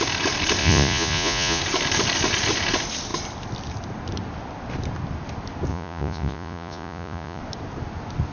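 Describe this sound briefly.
Compressed-air foam backpack sprayer discharging pepper-spray foam through a straight-stream nozzle.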